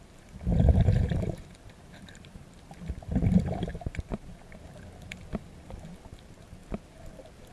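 Muffled underwater sound: two brief surges of water noise, about a second in and again at about three and a half seconds, over faint scattered clicks.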